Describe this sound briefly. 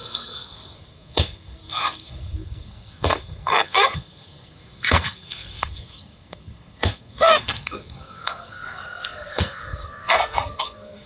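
Machete chopping into a young green coconut: a series of sharp, irregularly spaced blade strikes with short scraping sounds between some of them.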